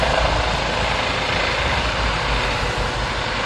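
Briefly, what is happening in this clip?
Eurocopter EC135 air ambulance helicopter flying low overhead on its approach to land: steady rotor and turbine sound whose pitch drops as it passes.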